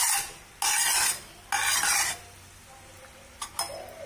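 A spatula scraping and stirring through bubbling jaggery syrup in a steel pan: three strokes about a second apart, then two light clicks near the end. The jaggery is just starting to cook down into caramel syrup.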